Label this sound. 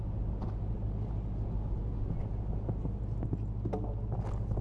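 horse hooves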